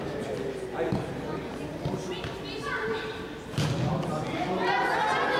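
A football kicked three times, sharp thuds at the start, about half a second in and, loudest, about three and a half seconds in, echoing in a large sports hall. Players and spectators shout, louder near the end.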